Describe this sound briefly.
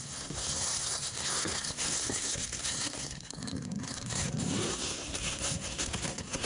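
Thin plastic packaging sleeve crinkling and rustling as it is handled and pulled off a boxed model car right at the microphone, with irregular crackles throughout.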